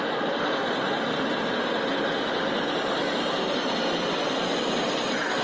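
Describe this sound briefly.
Steady engine-like running noise of radio-controlled model construction machines at work, even throughout with no distinct knocks or changes.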